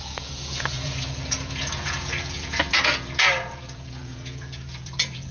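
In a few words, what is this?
radiator drain plug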